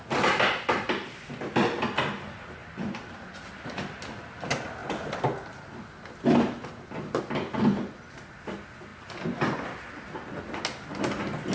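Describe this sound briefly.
Plastic trim on a car's front end being handled: irregular knocks, clicks and scrapes.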